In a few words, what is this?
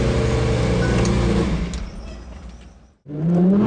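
car engine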